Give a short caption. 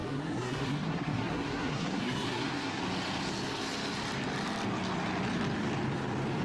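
Engines of several racing pickup trucks running hard together in a continuous drone, their pitch rising and falling as they rev through the corners.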